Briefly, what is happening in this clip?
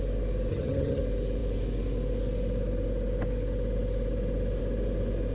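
Air compressor running steadily, a loud constant hum with a strong steady mid-pitched tone, feeding a spray gun.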